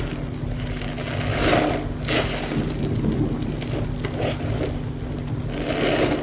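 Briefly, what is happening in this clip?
Soapy foam sponge squeezed and worked by hand in sudsy water: irregular wet squishes and swishes.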